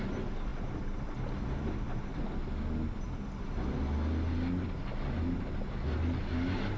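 KAMAZ rally truck's diesel engine running hard, heard from inside the cab, its pitch stepping up and down with the throttle over a constant rattle and road noise from the rocky ground.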